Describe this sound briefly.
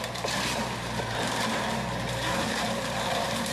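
Excavator-mounted hydraulic brush cutter, its piston-motor-driven blades chopping and splintering brush and saplings in a continuous crackle, over the steady hum of the excavator's engine and hydraulics.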